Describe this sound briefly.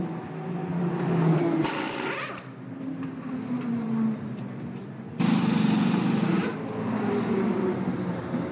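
Pneumatic wheel guns rattling in two bursts.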